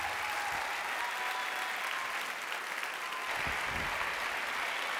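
Theatre audience applauding steadily, with a brief low thump just at the start and another about three and a half seconds in.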